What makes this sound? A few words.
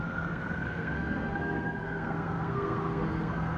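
train, siren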